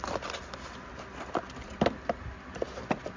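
Bubble wrap crinkling and rustling as a part is unwrapped by hand, in scattered light crackles and clicks.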